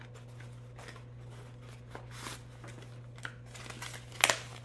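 Light cardboard box flaps being opened and a folded paper insert card pulled out and unfolded: scattered rustling and crinkling, with a sharper rustle just before the end, over a steady low hum.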